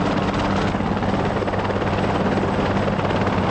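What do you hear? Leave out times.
Helicopter running steadily: rapid rotor-blade chop over a steady turbine hum.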